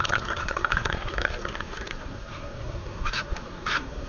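Liquid poured from a thermos flask into its cup lid, a gurgling trickle that stops about two seconds in. Two short scuffs follow near the end.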